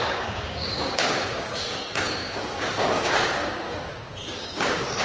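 Squash rally: the ball is struck by rackets and hits the court walls in sharp impacts, roughly one a second, echoing in the hall, with short high squeaks of shoes on the wooden court floor.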